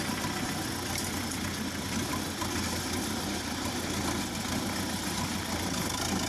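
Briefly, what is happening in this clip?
Belarus 820 tractor's four-cylinder diesel engine running steadily at low speed while hauling a heavily loaded cassava trailer.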